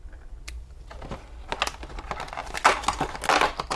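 Blind-box toy packaging being handled and opened: faint crackling starts about a second in and grows denser, with a sharp crack near three seconds and louder crinkling after it.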